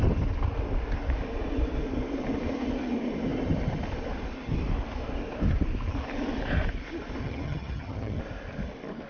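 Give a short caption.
Mountain bike riding fast down a rough dirt trail: constant wind rumble on the camera's microphone, with tyres and frame rattling and knocking over rocks and bumps.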